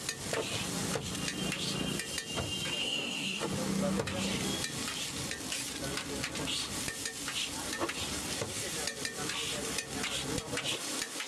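Long steel spatula chopping and scraping egg mixture on a large flat griddle: many quick metallic clacks and scrapes at an uneven pace, over a steady sizzle of the frying food.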